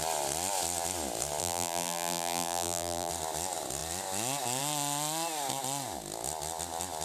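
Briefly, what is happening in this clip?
Two-stroke gas chainsaw sawing a horizontal cut into the base of a thick tree trunk.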